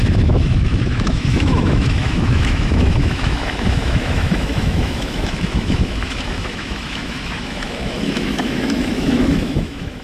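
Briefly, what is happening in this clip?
Wind buffeting the microphone of a camera carried on a downhill mountain bike, with knobby tyres rumbling over a dusty dirt trail and the bike rattling over bumps.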